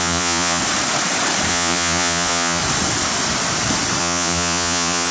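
Steady rushing of small waterfalls spilling over rocks into a pool, a loud even water noise.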